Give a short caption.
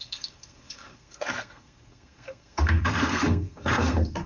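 Handling noise at a washing machine's drain filter.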